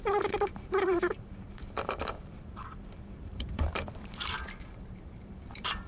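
A cat meows twice in quick succession, two short calls about half a second apart. Then comes a run of sharp clicks from handling on the workbench, the loudest a little before four seconds in.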